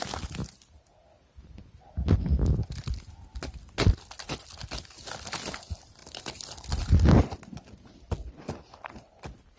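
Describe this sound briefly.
A small pointed hand tool scraping and prying at crumbly opal-bearing clay and rock, the clay crunching and broken bits clicking and trickling down. The scrapes come irregularly, with a few louder crunches.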